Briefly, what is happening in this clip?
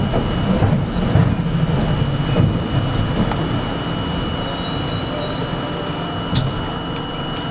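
R42 subway train rolling on an elevated steel track: a steady rumble of wheels on rail with a few sharp clicks.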